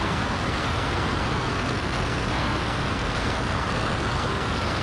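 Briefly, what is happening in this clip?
Beechcraft Bonanza B35's six-cylinder piston engine and propeller droning steadily in flight, with a loud rush of air.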